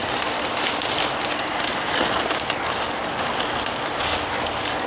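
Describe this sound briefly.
Aluminium foil crinkling and rustling as gloved hands fold it around a rack of ribs, with a few sharper crackles.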